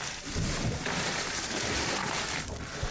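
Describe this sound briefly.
Plastic bags crinkling and rustling as they are moved about in a cooler, with ice cubes clinking and crunching inside a bag of ice.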